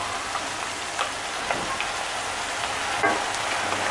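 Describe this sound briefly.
Chopped onions frying in butter and oil in a stainless steel kadhai, a quiet, steady sizzle. A few light taps come as green paste is scraped into the pan with a spatula.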